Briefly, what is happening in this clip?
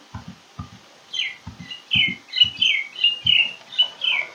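Computer keyboard typing in short bursts of muffled keystrokes.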